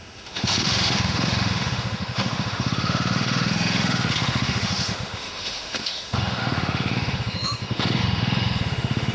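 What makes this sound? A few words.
motorcycle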